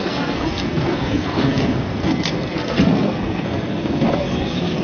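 Wind buffeting the microphone and water slapping against a small boat's hull, with a few sharp clicks, the loudest about two and a half and three seconds in.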